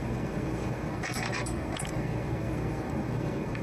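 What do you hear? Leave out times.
A small metal hand tool clinking.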